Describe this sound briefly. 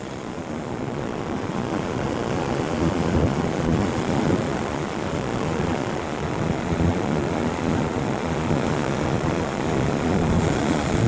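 Rough surf breaking and washing against a rocky shore, with wind.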